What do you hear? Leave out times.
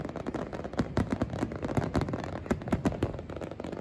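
Aerial fireworks display in a heavy barrage.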